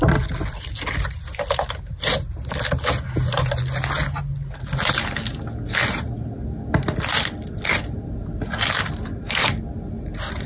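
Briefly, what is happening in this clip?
Glossy glitter slime being stretched, kneaded and pressed by hand, giving irregular sharp clicks and pops.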